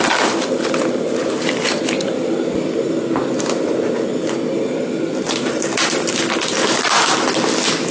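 Plastic cling wrap crinkling as it is peeled off a platter of raw beef, in a cluster of crackles at the start and again later on, over a faint steady hum.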